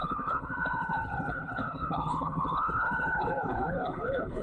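Several police car sirens wailing together, their long rising and falling sweeps overlapping, with one switching to a fast yelp about three and a half seconds in.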